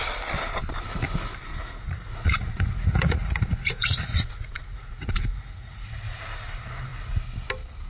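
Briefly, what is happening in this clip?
Snowboard sliding and scraping over snow, with frequent sharp knocks and thumps.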